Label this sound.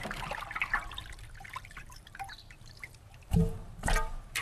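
water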